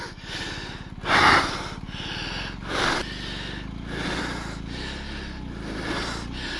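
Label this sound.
breathing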